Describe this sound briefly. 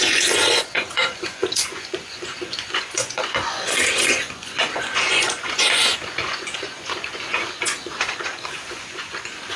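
Wooden spoons and chopsticks knocking and scraping against ceramic soup bowls, with irregular slurping and chewing as rice-cake dumpling soup and fried food are eaten.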